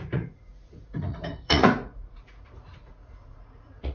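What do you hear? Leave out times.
Kitchen cupboard handling: a wall-cupboard door opened and shut and things taken out and set down on the counter, a few separate knocks and clatters.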